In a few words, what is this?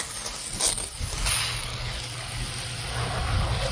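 hiss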